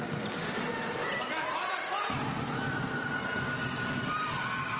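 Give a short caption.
A futsal ball being kicked and bouncing on a wooden sports-hall floor, in repeated sharp thuds that echo in the hall, with players' shouts.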